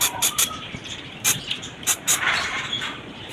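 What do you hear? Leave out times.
Aerosol MAF sensor cleaner sprayed onto a sensitive mass airflow sensor in the air filter housing.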